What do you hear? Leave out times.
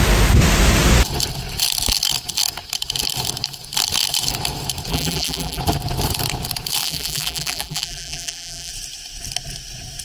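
Hurricane-force wind and heavy rain making a loud, steady noise.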